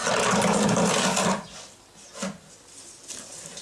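Wooden baling box dragged across a paved yard, a loud rough scrape lasting about a second, followed by a couple of light wooden knocks.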